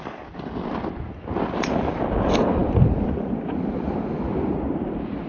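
Wind buffeting the microphone, a rushing noise that swells about a second in and slowly eases, with a couple of sharp clicks.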